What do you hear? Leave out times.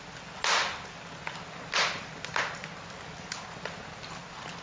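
Wood fire of split logs crackling, with irregular sharp pops and snaps over a soft steady hiss. Some pops come singly and some in quick clusters of two or three.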